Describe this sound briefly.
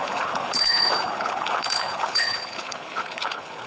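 Small handlebar bell on a child's tricycle, rung by hand. It gives about four bright dings at uneven intervals, each ringing out briefly.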